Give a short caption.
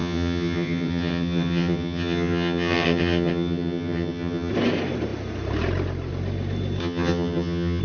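Rock buggy engines revving up and down in short bursts as the buggies crawl over boulders, with a few sharp knocks.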